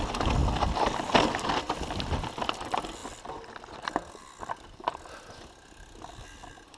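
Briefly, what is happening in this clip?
Mountain bike riding fast down dry dirt singletrack, recorded on the bike-mounted action camera: tyres rolling over dirt with sharp knocks and rattles as the bike hits bumps, over a low rumble.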